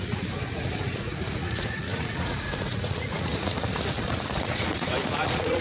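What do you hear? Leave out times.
Footsteps of a large group of runners on a dirt track.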